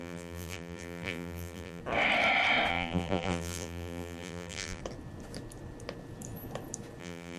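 Small clicks, wet squishes and rustles of gloved hands, syringe and feeding tube handling a newborn kitten during tube feeding, with a louder rustling noise about one and a half seconds in and two short ones near the end.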